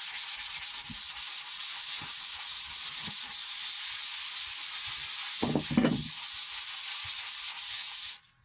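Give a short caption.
120-grit abrasive on a hand sanding pad rubbing back and forth over a moisture-resistant MDF panel.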